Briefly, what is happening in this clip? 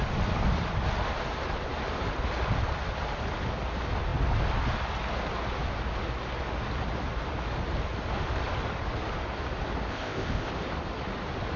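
Wind buffeting the microphone over the rush of water along the hull of a motor cruiser under way, with a low steady hum underneath.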